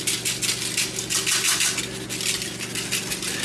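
Dry barbecue rub being shaken out over ribs on aluminium foil: a light, irregular rattling and pattering of grains, several ticks a second. A steady low hum runs underneath.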